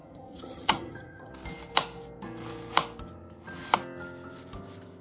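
Kitchen knife chopping through a peeled daikon radish and hitting a wooden cutting board: four sharp chops about a second apart.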